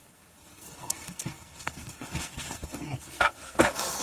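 A series of irregular knocks and scuffs that grow louder, with two sharper, louder knocks near the end.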